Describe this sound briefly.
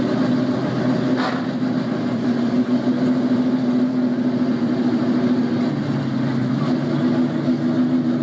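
Jaguar XJR-9 Group C racing car's engine running at a steady idle, its note stepping slightly up and down a couple of times.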